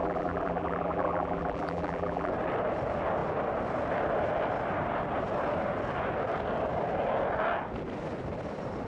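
Avro Vulcan XH558's four Rolls-Royce Olympus turbojets running as the bomber flies past. The noise is loud and steady. Near the end a whine rises in pitch, then the sound drops away suddenly.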